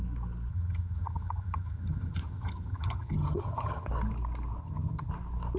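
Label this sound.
diver breathing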